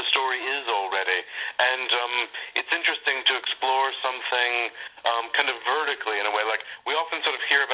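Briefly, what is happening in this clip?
Continuous speech only: one person talking with a thin, narrow sound, the lows and highs cut off as on a phone or radio line.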